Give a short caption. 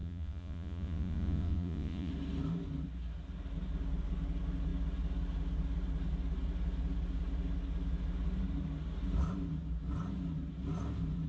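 1992 Chevrolet Camaro RS running through a Flowmaster exhaust.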